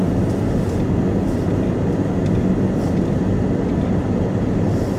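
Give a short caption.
Car engine and road noise heard from inside the cabin while driving slowly.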